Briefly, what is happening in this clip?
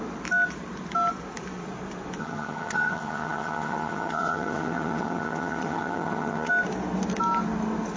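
Nokia mobile phone keypad sending touch-tones: about a dozen short two-note DTMF beeps at an uneven pace, one per key press, as a voucher number is keyed into an automated top-up phone line.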